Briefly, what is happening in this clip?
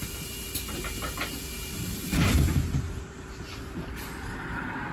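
Inside a double-decker bus standing at a stop.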